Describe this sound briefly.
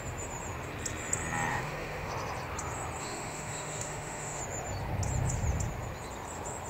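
Cows mooing a few times, faint and spaced apart.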